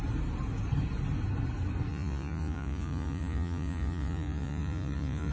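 Steady low rumble of a tow vehicle pulling a boat trailer up a concrete ramp.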